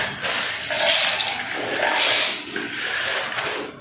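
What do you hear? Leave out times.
Dry roasted lentils and dried red chillies being swept by hand off a steel plate into a steel mixer-grinder jar: grains sliding, scraping and rattling against the metal, coming and going unevenly.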